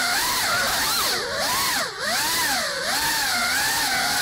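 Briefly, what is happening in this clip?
GEPRC CineLog35 cinewhoop FPV drone's brushless motors and ducted propellers whining loudly, heard from the onboard camera's microphone. The pitch keeps rising and falling with the throttle.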